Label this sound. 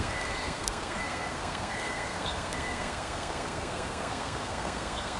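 outdoor ambience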